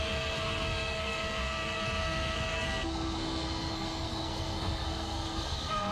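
Shapeoko CNC router's spindle running as its bit cuts through MDF: a steady whine over a noisy hiss, the pitch of the whine jumping abruptly twice.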